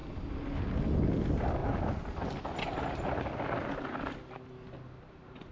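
Mountain bike descending a dirt trail: tyre noise on dirt with the bike rattling over bumps, loud for the first four seconds, then easing off.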